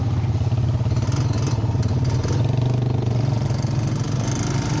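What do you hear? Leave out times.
ATV (four-wheeler) engine running steadily as it drives along.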